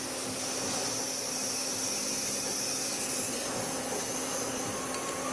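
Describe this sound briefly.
Steady machine whir and hiss like a vacuum running.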